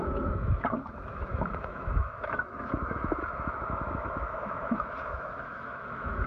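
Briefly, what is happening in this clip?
Muffled underwater sound picked up by a camera held below the surface.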